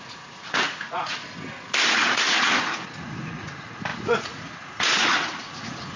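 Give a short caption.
Shotguns firing at clay targets: about five sharp shots, each trailing off in an echo.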